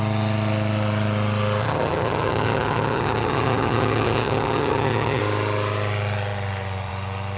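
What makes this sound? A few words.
paramotor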